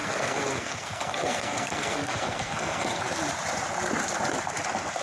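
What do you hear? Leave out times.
Water splashing and churning as big rohu fish thrash in a net being hauled through shallow water, with occasional sharp slaps.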